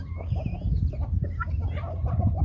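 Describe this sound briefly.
Guinea fowl and other farmyard fowl giving scattered short calls and clucks while feeding.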